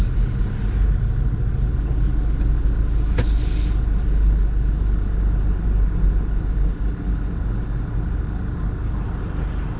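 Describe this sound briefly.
Steady low rumble of a car driving, road and engine noise.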